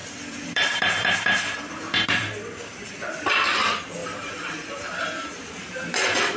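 Metal ladle clinking and scraping against an aluminium pot of cooked rice, in a few short clusters of clatter.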